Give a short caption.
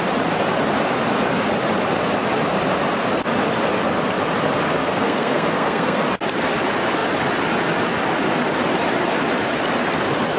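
Shallow stream rushing steadily over rock, a constant even rush of flowing water.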